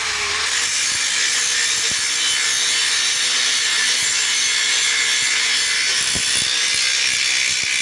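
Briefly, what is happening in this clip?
Handheld angle grinder grinding down weld joints on a stainless steel tube frame: a steady abrasive hiss over the motor's whine.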